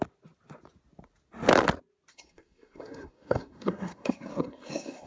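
Handling noise from a phone camera being moved and set down: scattered knocks and scrapes, a loud rustling burst about one and a half seconds in, a run of rustling and knocking after that, and a sharp knock near the end.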